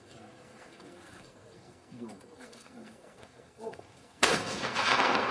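A single shotgun shot in trap shooting about four and a half seconds in, sharp and loud, followed by a wash of noise that fades over about a second and a half; the clay target is hit and breaks into a puff of dust. Faint voices murmur before the shot.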